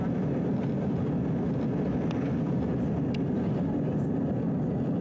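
Airliner cabin during the take-off roll: a steady, low rumble of the jet engines at take-off power and the wheels on the runway, with two faint clicks partway through.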